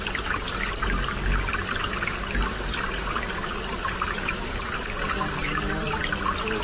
SBG, Salts del Rec de la Tuta - Torrente
Tarde calurosa en el torrente. Varias libélulas sobrevuelan su curso de arriba abajo, produciendo un leve zumbido al cruzar.
St Bartomeu del Grau, Spain, 14 August